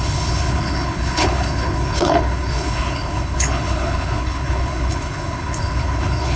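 Small metal clicks and clinks from hand assembly of a clutch slave cylinder, its spring and piston handled against the metal cylinder body, with one sharp click, the loudest sound, a bit over one and a half seconds in. A steady low hum runs underneath.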